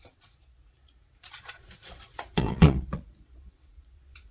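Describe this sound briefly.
Scattered crackles, rustles and clicks of dry grapevine wreath forms being handled and glued.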